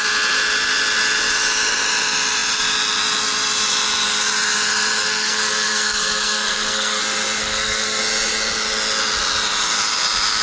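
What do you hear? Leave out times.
Radio-controlled scale Bell 47G model helicopter running, its small smoking nitro engine and rotor giving a steady high whine that rises and falls in pitch as it lifts off and hovers low.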